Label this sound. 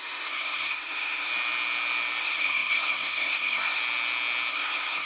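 rotary tool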